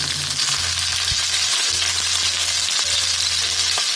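Chicken thigh sizzling steadily, skin-side down in a little hot oil in a frying pan over medium heat, as the skin browns.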